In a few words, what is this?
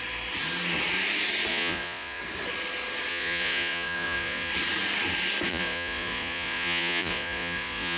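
vacuum cleaner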